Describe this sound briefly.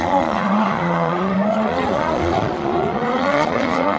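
Drift car engine revving up and down as it slides, over the hiss and squeal of spinning tyres.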